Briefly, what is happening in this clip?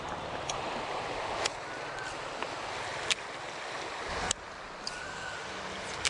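Steady rush of a shallow river running over stones, with several sharp clacks of river cobbles underfoot as someone walks along the stony bank.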